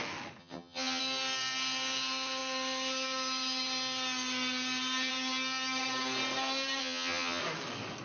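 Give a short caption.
Oscillating multi-tool buzzing steadily as its blade cuts through aircraft metal skin.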